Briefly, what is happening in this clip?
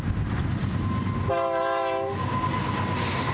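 Two GE C44-9W diesel locomotives rumbling past under power.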